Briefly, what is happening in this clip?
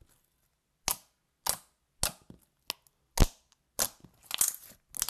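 Thick, glossy, creamy slime squeezed and pressed by hand, giving off bubble pops.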